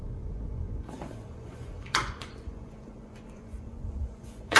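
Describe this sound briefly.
Wardrobe door being handled and opened: a few sharp clicks and knocks from the door and its fittings.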